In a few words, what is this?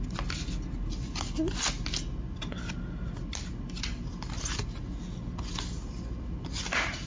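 trading cards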